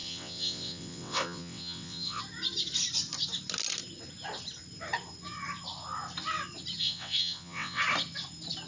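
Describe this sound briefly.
Birds chirping now and then.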